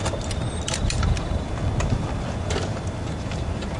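Scattered metal clicks and rattles of stretcher frames and strap buckles as a patient is shifted between two stretchers, the sharpest about a second in, over a steady low rumble.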